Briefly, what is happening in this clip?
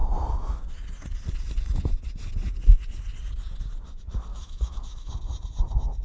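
Bristle brush stroked close against the microphone in uneven passes.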